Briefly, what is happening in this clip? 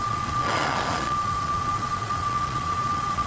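Steady hiss of a noisy broadcast line with a constant high whine and a low hum under it, heard in a pause between words.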